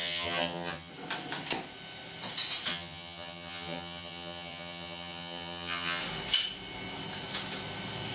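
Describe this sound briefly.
A two-note falling chime on a stopped diesel railcar.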